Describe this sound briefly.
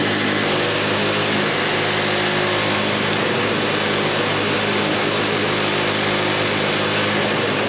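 Engine running steadily.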